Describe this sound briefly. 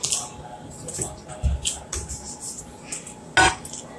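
Close-miked eating sounds at a meal of fried fish: chewing and wet mouth clicks.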